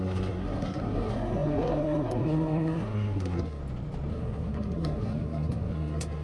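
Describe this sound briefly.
Toyota MR2 Spyder's 1.8-litre four-cylinder engine running steadily while driving, heard from inside the cabin.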